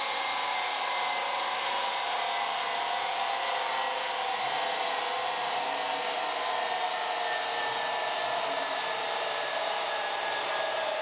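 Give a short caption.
Corvette Z06's rear tyres and driveline spinning down on chassis dyno rollers after a full-throttle run: a steady whine and rush that falls slowly in pitch as the wheel speed drops.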